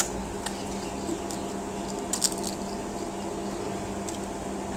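A few sharp crackles from the crisp crust of deep-fried potato bites being broken and handled by hand, with a small cluster of crunches about two seconds in, over a steady low hum.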